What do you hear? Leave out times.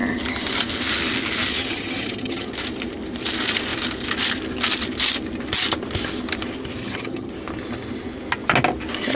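Clear plastic cover film on a diamond painting canvas crinkling and rustling as hands press and smooth it flat.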